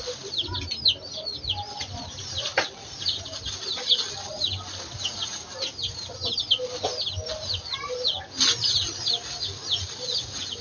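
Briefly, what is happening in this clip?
Chickens peeping and clucking.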